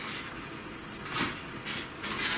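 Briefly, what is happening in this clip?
A laptop being opened by hand.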